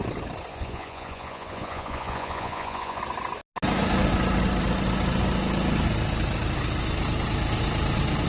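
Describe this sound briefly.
Scania R truck's diesel engine idling steadily.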